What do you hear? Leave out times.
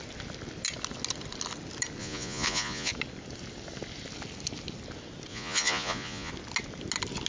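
Campfire crackling: irregular sharp pops and snaps of burning wood over a low, steady rush.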